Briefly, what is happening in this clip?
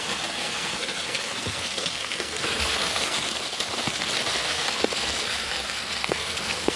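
Water gushing steadily out of a tipped blue plastic drum as it is emptied together with a mass of live stinging catfish (shing) fry.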